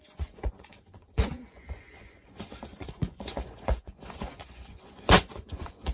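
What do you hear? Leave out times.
Cardboard delivery box being handled and opened by hand: scraping, rustling and sharp knocks on the cardboard.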